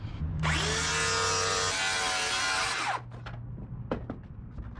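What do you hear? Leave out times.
Track saw (a circular saw on a guide rail) spinning up with a rising whine and cutting through a plywood sheet.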